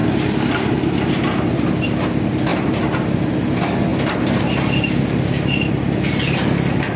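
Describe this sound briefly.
Engine of a compost-making machine running steadily.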